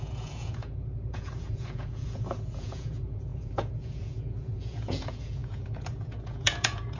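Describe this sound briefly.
Hands handling the opened plastic brush-roll housing of a Hoover upright vacuum, making scattered light plastic clicks and knocks.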